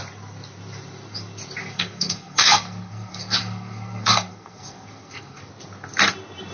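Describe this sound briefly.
Pieces of cut magur catfish dropping into a plastic basin of water.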